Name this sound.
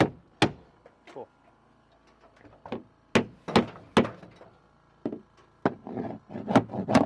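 nail gun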